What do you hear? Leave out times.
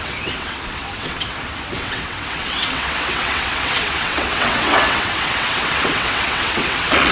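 A heavy barbell squat set: a few knocks and clanks of the loaded barbell and plates.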